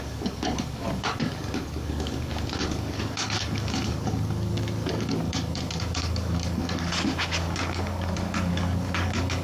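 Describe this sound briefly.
Wood fire crackling inside a popcorn-tin wood stove: irregular sharp pops and snaps.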